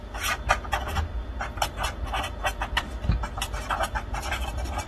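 Felt-tip marker writing on paper: a quick, irregular run of short, faint scratchy strokes as letters are drawn.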